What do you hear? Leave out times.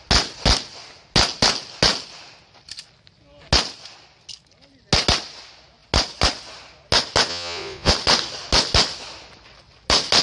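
CZ Shadow 2 pistol fired rapidly during a practical shooting stage: sharp shots, mostly in quick pairs, in strings separated by short pauses as the shooter moves between positions.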